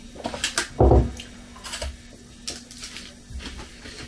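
Small eating-and-drinking noises at a table: a low thump about a second in, then a few faint scattered clicks and rustles.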